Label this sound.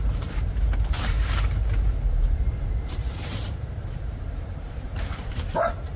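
dog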